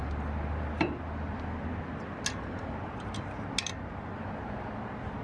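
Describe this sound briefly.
Scattered light metallic clicks and clinks as thin metal pad-hardware clips are pressed into a brake caliper bracket by hand, over a steady background hum.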